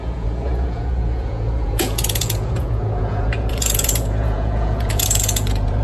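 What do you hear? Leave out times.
Socket wrench clicking and ratcheting on the 22 mm rear axle nut of a Honda CB1100 as the nut is loosened, in scattered sharp clicks.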